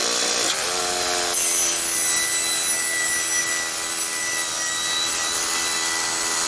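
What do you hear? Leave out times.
The gas engine of a Harbor Freight portable bandsaw sawmill runs steadily while its band blade cuts along a slab of wood.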